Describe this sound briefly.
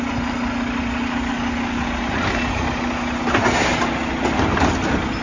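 Split-body garbage truck's diesel engine running with a steady hum as the truck pulls up, with scattered sharp knocks and clanks.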